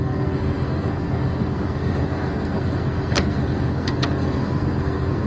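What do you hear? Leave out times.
Excavator-mounted vibratory pile hammer and excavator engine running with a steady droning hum while clamped on a pipe pile.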